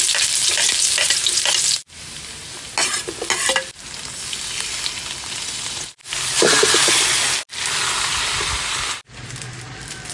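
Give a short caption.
Onion, garlic and pork belly sizzling in oil in a wok, with scattered crackles.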